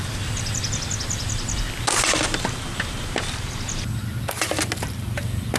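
A homemade wooden slingshot being shot: a sharp snap of the released bands about one and a half seconds in, followed by several fainter clicks and knocks. A steady low rumble runs underneath.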